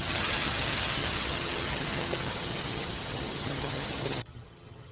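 Volcanic eruption from a crater vent: a loud, steady rushing hiss that cuts off abruptly about four and a half seconds in. A fainter rush with a low steady hum follows.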